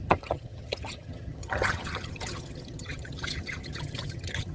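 Hands splashing in shallow pond water, trickling and dribbling, with a run of short sharp clicks and knocks.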